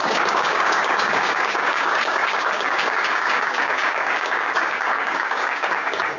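Audience applauding: a dense round of hand clapping that starts at once, holds loud and steady, and eases a little near the end.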